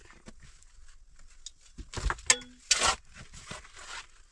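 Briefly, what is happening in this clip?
Footsteps, scuffs and crunching of a person moving over a gravelly rock floor, with small stones knocking. The sounds come in uneven spurts, with a few sharper knocks scattered through.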